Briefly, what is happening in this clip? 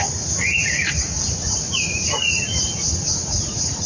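A steady high-pitched insect drone with a slight pulse, with short bird chirps a few times over it.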